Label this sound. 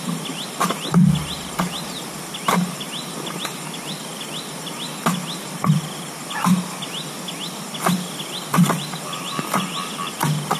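hand tool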